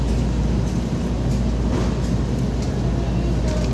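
Steady low rumble of supermarket ambience, with a few faint clicks.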